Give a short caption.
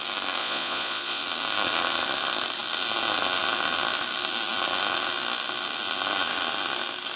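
MIG welding arc laying a bead.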